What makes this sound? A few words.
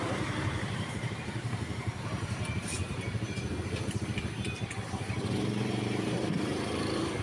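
vehicle engine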